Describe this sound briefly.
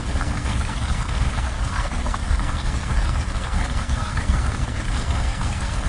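A small, partly iced-over river flowing steadily: a continuous rush of running water with trickling, with no change or break.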